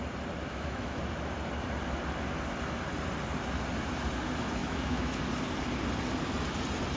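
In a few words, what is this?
freight train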